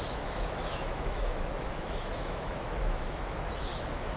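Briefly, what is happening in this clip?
Steady outdoor background noise with a low wind rumble on the microphone; no distinct knocks or clatter from the scooter.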